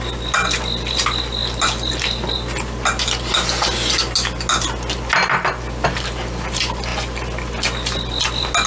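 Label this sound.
chopsticks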